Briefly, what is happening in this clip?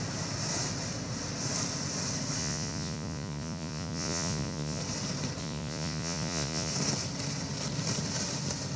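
Black Cat Bug Zapper ground fountain firework spraying sparks with a steady hiss.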